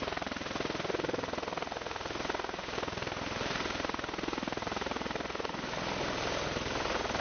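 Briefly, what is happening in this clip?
MV-22 Osprey tiltrotor aircraft running close by as they land and sit on the ground, a loud, steady rush of rotor wash and turbine noise with a fluttering rotor beat.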